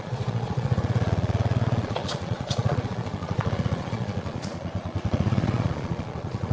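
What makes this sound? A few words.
motorcycle engine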